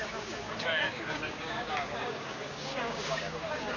L'Aquila, Piazza d'Armi - 2017-05-22 01-Mercato pzza d'Armi
Area adibita a mercato giornaliero dopo il terremoto del 2009. In precedenza era un’area militare adibita ad esercitazioni per automezzi militari.
L'Aquila AQ, Italy, 22 May 2017